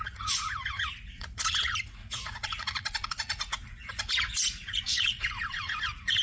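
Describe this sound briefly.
A pair of budgerigars chattering and warbling: a fast, unbroken run of short chirps, squeaks and clicks with a couple of brief pauses. This is the courtship chatter of budgies flirting.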